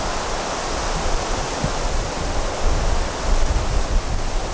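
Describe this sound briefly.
Wind rushing and buffeting the microphone: a loud, even hiss with a gusty low rumble underneath.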